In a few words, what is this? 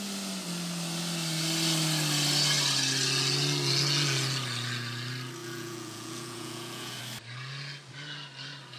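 SUV engine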